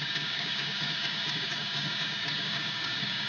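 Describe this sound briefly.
Desktop FDM 3D printer at work: its stepper motors buzz in shifting, repeating tones as the print head moves back and forth, over a steady whir from the extruder's cooling fan.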